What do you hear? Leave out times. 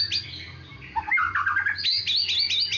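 White-rumped shama (murai batu) singing.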